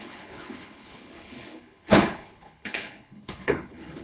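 A few sharp knocks and clatter, the loudest about one and a half seconds in, followed by three or four lighter ones.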